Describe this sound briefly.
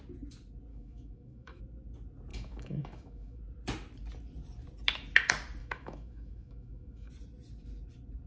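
Scattered plastic clicks and knocks from the folding arms of a DJI Osmo Mobile smartphone gimbal being handled and adjusted.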